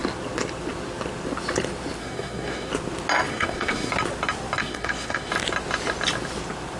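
A person chewing a bite of sausage. About halfway through there is a run of irregular wet clicks and smacks, several a second, that dies away near the end.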